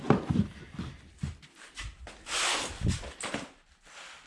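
Handling noise from recovery gear being stowed under a carpeted plywood platform in a vehicle's cargo area: a few scattered knocks, and a longer scraping rustle about halfway through.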